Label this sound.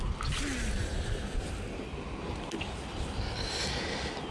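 bird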